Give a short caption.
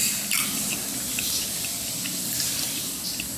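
A person chewing soft food with the mouth closed, with a few short wet clicks of the mouth, over a low steady room hum.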